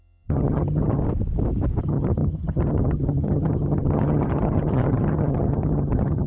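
Loud, gusty wind buffeting the camera microphone, fading out near the end.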